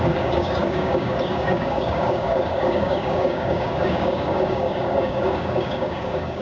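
N-gauge model trains running on the layout's track: a steady whirring rumble of wheels and motors, with brief faint high squeaks now and then. It fades a little near the end.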